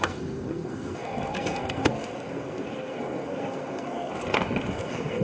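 A bird calling in the background with a low, wavering call, over a few sharp clicks and knocks.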